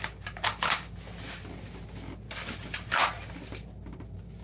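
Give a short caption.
Practice draws from an appendix light-bearing Kydex holster. Sharp clicks and snaps come as the pistol, with its weapon light mounted, is pulled out of and pushed back into the holster, with shirt and clothing rustling between.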